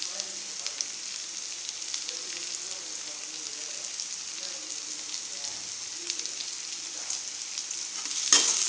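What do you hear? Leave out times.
Chopped bitter gourd and onion frying in oil in a stainless-steel kadai, sizzling steadily, while a metal ladle stirs them, scraping and clinking against the pan.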